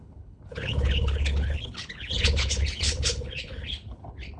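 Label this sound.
budgerigar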